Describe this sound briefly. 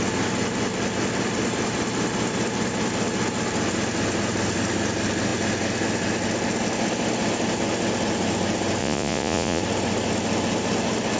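Large multi-cylinder stationary engine of a gasification plant's generator set running with a loud, steady mechanical din.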